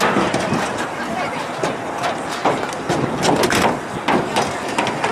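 Indistinct chatter of nearby people, with scattered sharp clicks and knocks.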